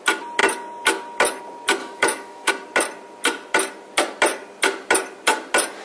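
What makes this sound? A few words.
clock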